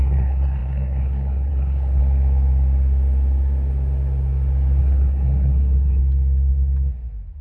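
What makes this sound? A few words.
car engine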